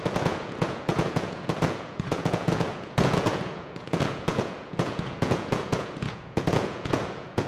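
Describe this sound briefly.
Aerial fireworks bursting in the sky, each bang echoing.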